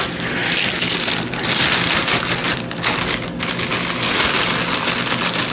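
Plastic bag of chopped nuts crinkling irregularly as it is handled and shaken.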